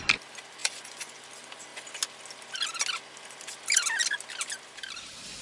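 Tableware at the table: light clicks of metal chopsticks against ceramic dishes, with two short squeaky scrapes about three and four seconds in.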